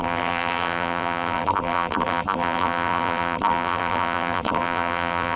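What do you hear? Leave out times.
Scattered, irregular clicks and taps of a small screwdriver and wires at an alarm panel's screw terminals and metal enclosure, over a steady background hiss.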